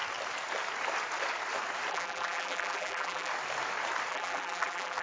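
Audience applauding, a steady mass of clapping.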